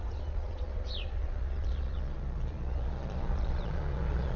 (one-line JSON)
{"title": "Rue Leconte De Lisle, Réunion - TOURISME À LA RÉUNION.", "date": "2020-02-16 07:34:00", "description": "48 HÉLICOPTÈRES ET 16 ULM CE MATIN.\nVoir aussi", "latitude": "-21.14", "longitude": "55.47", "altitude": "1182", "timezone": "Indian/Reunion"}